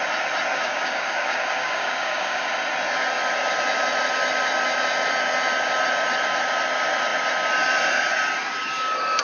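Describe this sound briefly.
Handheld heat dryer running continuously, drying a paper craft piece: a steady rush of air with a high-pitched motor whine, its tone shifting slightly now and then.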